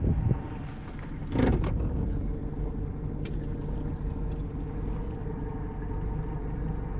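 A boat motor running steadily with an even hum, with a sharp knock about a second in.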